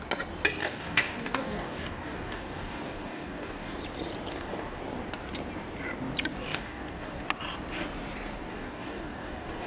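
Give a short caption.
Dishes and cutlery clinking.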